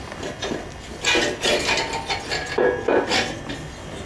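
Metal clinks, knocks and scraping as a Corvair air-cooled flat-six's cylinder head is lowered onto its bank of three finned cylinders and worked down into place. Several sharp knocks come between about one and three and a half seconds in.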